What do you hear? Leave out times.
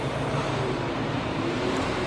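Fire engines and fire department trucks driving slowly past in a line, a steady run of engine and tyre noise.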